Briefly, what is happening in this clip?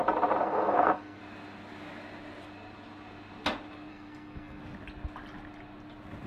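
Kitchen handling sounds.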